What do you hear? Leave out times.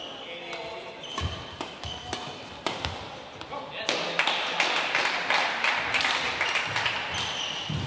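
Badminton play: sharp racket hits on the shuttlecock, shoe squeaks and footfalls of the players on the court mat, with background voices.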